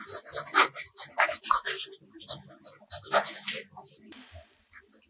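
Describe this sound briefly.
Fountain pen nib writing cursive on steno notebook paper: faint, irregular short scratches as the letters are formed, with brief pauses between words.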